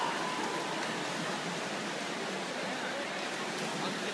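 Steady din of an indoor swimming race: spectators cheering and shouting over the splashing of swimmers, echoing through the pool hall. A louder single voice stands out at the very start.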